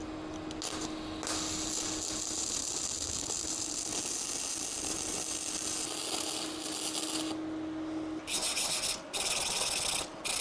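Flux-core MIG arc from a YesWelder DP200 running .035 gasless wire on steel, crackling and sizzling steadily for about eight seconds, with two sharp clicks near the start. Near the end, a hand wire brush scrubs the fresh weld in three strokes.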